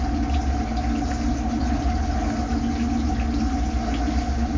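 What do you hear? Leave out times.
Portable dishwasher's wash pump running, heard from inside the tub: a steady hum with a low rumble under it, with water spraying and sloshing against the racks and walls.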